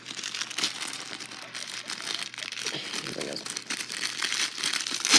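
Plastic candy bag crinkling as it is handled close to the microphone, with a sharp snap near the end.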